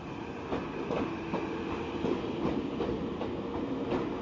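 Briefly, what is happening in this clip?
Former Hibiya Line electric commuter train pulling out and passing close by, wheels clacking over the rail joints.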